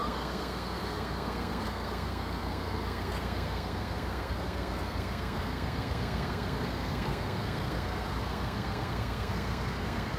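Caltrain diesel commuter train pulling slowly into the station and drawing to a stop: a steady low rumble that grows a little louder over the first half.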